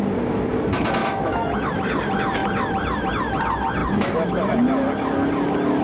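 Police car siren in fast yelp mode, about four rapid up-and-down sweeps a second, starting about a second in and lasting a few seconds, over the pursuing patrol car's engine and road noise.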